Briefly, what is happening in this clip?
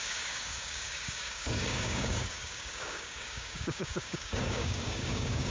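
Something in a campfire flaring up with a sudden whoosh.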